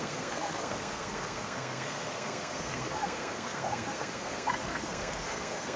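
Steady rushing of a rocky forest stream pouring over small cascades and waterfalls.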